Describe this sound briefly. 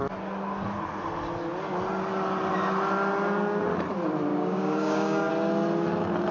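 A pack of Peugeot 208 race cars driving past on a circuit, several engines overlapping, each rising in pitch under acceleration and dropping back at gear changes.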